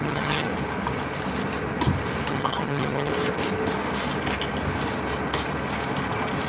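Raw pork and beef mince mixed with chopped onion and breadcrumbs being squeezed and kneaded by a gloved hand in a stainless steel bowl: faint squishing of the wet meat over a steady hiss, with a few soft knocks.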